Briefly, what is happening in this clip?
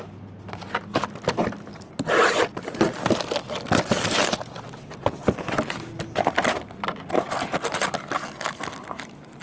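Cardboard card boxes and foil packs being handled and slid across a table: irregular rustling and scraping with short clicks and knocks.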